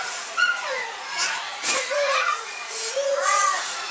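Young children's high-pitched voices calling and babbling, with a single sharp knock about two seconds in and a louder drawn-out call near the end.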